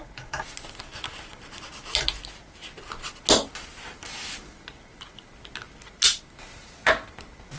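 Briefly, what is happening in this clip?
Small plastic parts of a scale-model BMW boxer engine kit being handled and fitted together: about ten sharp clicks and snaps at irregular intervals, with soft scraping and rustling between them.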